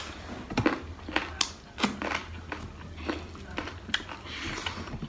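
Chewing and mouth sounds of a person eating rice and chicken curry with his fingers: a string of short, irregular wet clicks and smacks.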